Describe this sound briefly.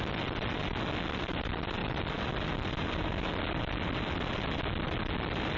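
Steady, loud rush of airflow over the onboard camera of a Sky Surfer RC motor glider in flight, with the faint steady drone of its electric motor and propeller underneath.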